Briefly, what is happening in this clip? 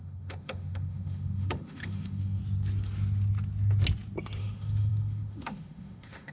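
Scattered metal clicks and clinks of hand tools and bolts as the front brake caliper's 8 mm Allen bolts are worked out and handled.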